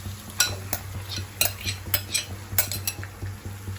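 A steel spoon scraping and clinking against a glass bowl as marinated chicken is spooned out into a pan, with irregular sharp clinks, over a low steady hum.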